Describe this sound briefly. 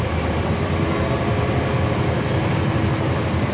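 Cummins ISL9 diesel engine of a 2011 NABI 40-foot transit bus, heard from inside the bus as it rides, running with a steady low drone.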